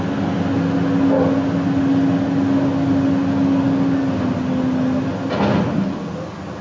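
Excavator's diesel engine running with a steady hum that drops slightly in pitch about two-thirds of the way through. A soft knock comes about a second in, and one sharp metallic bang near the end as the machine works the road surface.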